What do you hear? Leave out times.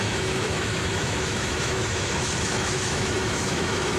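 Union Pacific mixed freight train's tank cars rolling past at speed: a loud, steady noise of steel wheels running on the rails.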